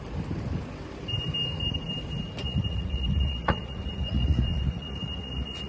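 Low rumble of a moving vehicle, with a thin, steady high-pitched tone that comes in about a second in and holds. A couple of faint clicks partway through.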